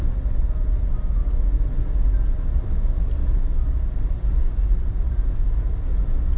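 Inside the cabin of a Suzuki Jimny with its 1.5-litre four-cylinder petrol engine, driving along a grassy dirt track: a steady low rumble of engine and running gear, with no sudden knocks or changes.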